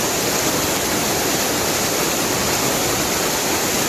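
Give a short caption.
Rocky river rapids rushing steadily as white water pours between boulders.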